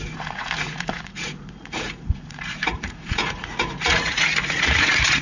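Scattered clicks, knocks and scrapes of hands working under a car, refitting an exhaust part that knocked loose when the car bottomed out; a louder stretch of scraping and rustling from about four seconds in.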